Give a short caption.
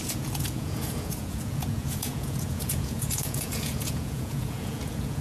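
Small sharp metallic clicks and light scrapes at irregular intervals.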